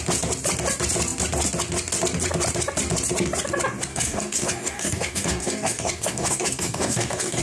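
A gamecock's claws scratching and clattering rapidly on a tabletop, with its wing feathers flapping, as it is worked back and forth in a kaskas conditioning drill to strengthen its leg strike.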